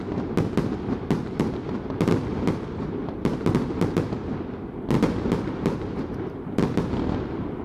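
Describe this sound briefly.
Fireworks display.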